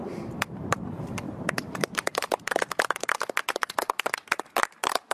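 A group of children clapping: a couple of lone claps at first, then from about two seconds in the clapping builds into quick, uneven applause from many hands.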